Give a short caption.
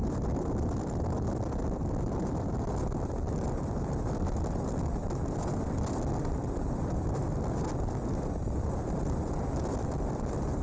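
Steady wind rush over the microphone and road noise while riding a motorcycle, with no distinct engine note standing out.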